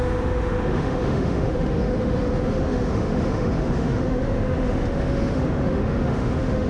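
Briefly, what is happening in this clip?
Suzuki Hayabusa's inline-four engine running under way, heard over heavy wind rush on the microphone.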